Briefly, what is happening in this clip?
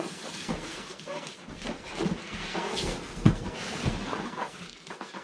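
Cardboard and packing material rustling, with scattered knocks and thumps, as the table saw's boxes are handled and unpacked.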